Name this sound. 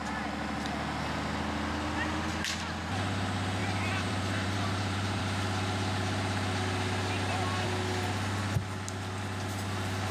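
fire engine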